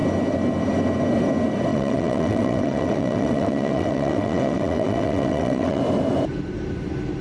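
Jet airliner cabin noise at a window seat: a loud, steady roar of engines and airflow with thin, steady whining tones over it. About six and a half seconds in it changes abruptly to a quieter, duller cabin hum.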